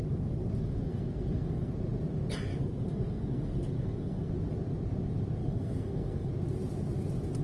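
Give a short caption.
Cabin noise of a Hong Kong Airlines jet airliner taxiing: a steady low rumble of the engines and rolling gear, with a few faint clicks.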